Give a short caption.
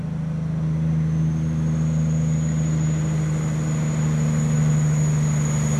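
A diesel cab-over truck pulling a refrigerated trailer comes up and passes close by on a wet road.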